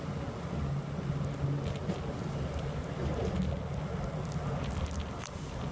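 Passenger train running along the track, heard from inside the carriage as a steady low rumble of wheels on rails. A brief sharp click or squeak stands out about five seconds in.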